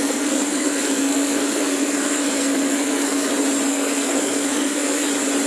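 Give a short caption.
Grass chopper driven by a small petrol engine running steadily at full speed with a constant hum, chopping elephant grass as it is fed in.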